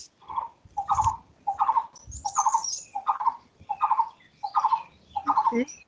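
A bird calling over and over: a short, quickly pulsed call repeated evenly about every two-thirds of a second, about nine times.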